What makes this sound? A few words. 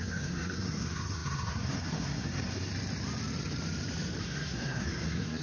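siren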